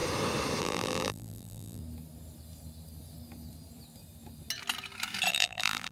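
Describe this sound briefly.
Stainless steel folding fire grill being handled and assembled: metal plates and grate rods clink, knock and scrape in quick runs.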